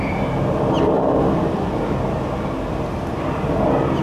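Steady rumble of distant traffic, swelling briefly about a second in, with a faint bird chirp at about the same moment.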